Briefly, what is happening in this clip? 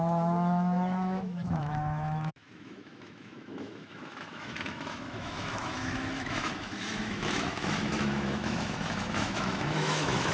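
A Volkswagen Golf rally car's engine pulling hard, its pitch rising steadily.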